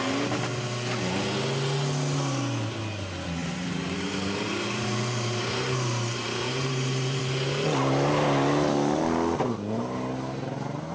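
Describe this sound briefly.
Diesel 4x4 drag truck engine revving up and down repeatedly, the pitch rising and falling several times.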